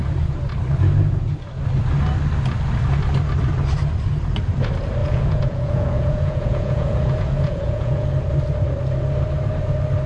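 Towboat's outboard engine running at low speed while towing, a steady low rumble that dips briefly twice near the start; a steady whine comes in about five seconds in and holds.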